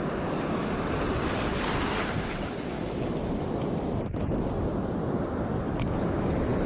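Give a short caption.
Surf washing up the beach and foaming around the feet in the shallows, a continuous rushing that swells and eases, with wind rumbling on the microphone.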